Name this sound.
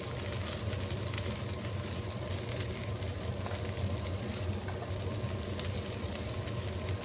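frying food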